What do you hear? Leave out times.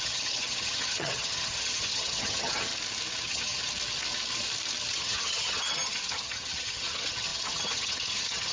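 A pan of okra stew boiling hard on a gas stove, a steady sizzling and bubbling hiss.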